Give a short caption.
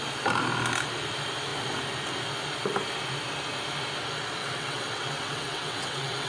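Bangle-cutting lathe running steadily while a hand-held flat blade shaves and parts a spinning red plastic tube into bangle rings.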